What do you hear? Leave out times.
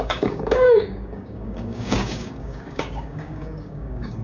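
Light clicks and handling noises from a sweets packet and a gummy snake.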